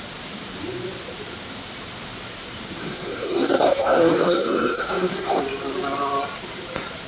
Soundscapes > Nature
The Flies
🎙️ Details: A unique recording of the most annoying flies buzzing captured around an indoor light bulb. This irritating soundscape perfectly captures that maddening buzz we all know and hate - flies relentlessly circling a bright bulb in an endless, nerve-wracking loop.
insects, flies, soundscape, nature, annoying, buzzling, field-recording